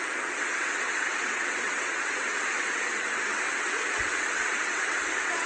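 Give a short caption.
Steady rushing noise of the swollen Kosi River in flood, surging through the barrage.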